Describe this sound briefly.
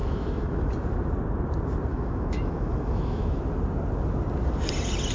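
Spinning reel being wound during a fight with a hooked springer, with faint mechanical ticks from the reel, under a steady low rumble.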